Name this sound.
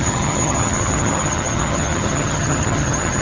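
ambient noise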